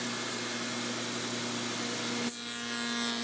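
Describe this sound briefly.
Table-mounted router running steadily, with louder stretches as its bit cuts the coped end of a wooden door rail held in a coping sled.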